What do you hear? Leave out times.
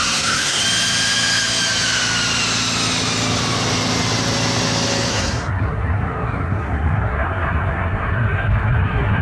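A-10 Thunderbolt II's TF34 turbofan engines whining.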